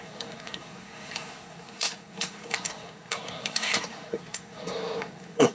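Irregular sharp clicks and rattles from a pistol crossbow and a dial luggage scale as the crossbow string is drawn back with the scale to test its draw weight, with a louder short noise near the end.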